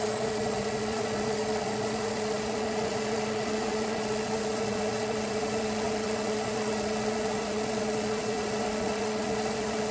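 Mercedes-Benz M271 four-cylinder engine running at idle with its accessory belt drive turning, a steady hum carrying a constant tone. The alternator's seized decoupler pulley has just been replaced with a new freewheeling one, and the drive is a lot quieter now.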